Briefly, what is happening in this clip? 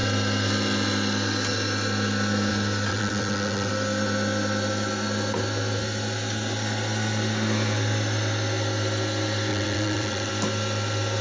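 The internal mechanism of a c1950s Fife Engineering shop-window automaton running: a steady motor hum with whirring gears and cams.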